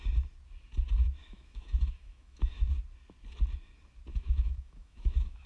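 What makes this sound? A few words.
footsteps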